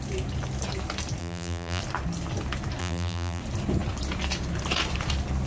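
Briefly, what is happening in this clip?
Wind rumbling on the microphone.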